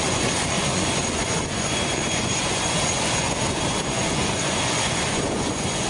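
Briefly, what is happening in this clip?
ATR 72-500 turboprop's Pratt & Whitney PW127 engine running at ground idle with the aircraft parked, a steady loud rushing noise with a thin high whine held on one pitch. With the visible left propeller stopped, this is the right engine kept running in hotel mode, propeller braked, to power the aircraft during boarding.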